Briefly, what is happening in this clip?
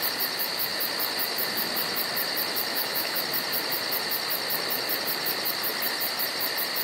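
Steady chorus of forest insects.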